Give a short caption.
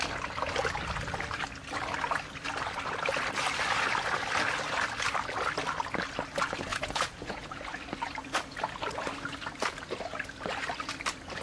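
A stream of running water pours and splashes onto raw beef ribs in a stainless steel basin as hands rub and rinse the meat.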